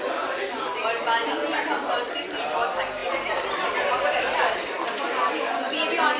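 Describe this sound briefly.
Speech: a woman talking over background chatter from other people.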